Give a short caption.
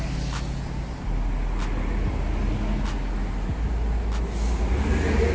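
Mazda MX-5 RF's power retractable hardtop closing, its roof motors and linkage working, over a steady low hum from the car.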